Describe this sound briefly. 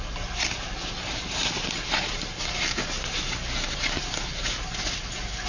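Fabric rustling and crinkling as a layered cloth pad with a waterproof PUL layer is handled and turned right side out.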